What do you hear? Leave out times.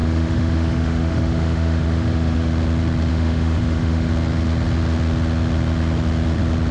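Cessna 172's piston engine and propeller running steadily in cruise flight: a loud, constant drone with a deep rumble and steady tones that hold one pitch throughout.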